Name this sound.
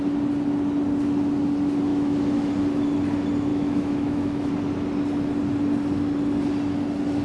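machinery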